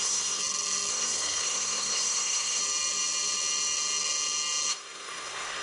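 Angle grinder with a cut-off disc running at a steady high whine as it slowly cuts through a clear plastic sheet. The whine stops abruptly about four and a half seconds in, leaving a hiss.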